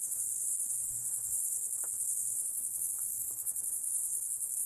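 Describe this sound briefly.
A steady, shrill chorus of insects, a dense high-pitched buzz with a fine rapid pulse that never lets up.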